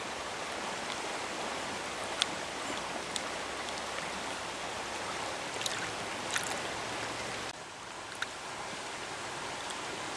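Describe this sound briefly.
Shallow river water flowing and lapping steadily over pebbles and rocks.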